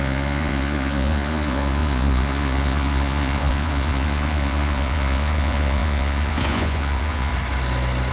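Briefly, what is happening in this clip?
Caterpillar skid-steer loader's diesel engine running steadily as it pushes snow with a plow box. A few sharp knocks cut through it.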